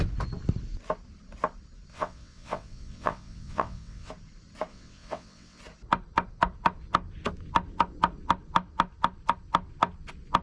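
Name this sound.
knife chopping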